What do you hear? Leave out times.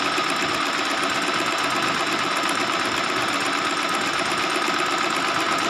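Domestic electric sewing machine running steadily at speed.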